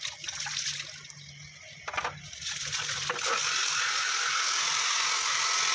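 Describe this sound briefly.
Water splashing and trickling over a plastic tail light lens as it is scrubbed and rinsed by hand, with a few sharp knocks of the lens being handled.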